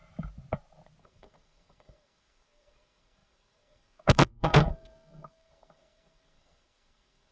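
Shotgun fired twice in quick succession about four seconds in, two very loud reports less than half a second apart, each followed by a short fading tail.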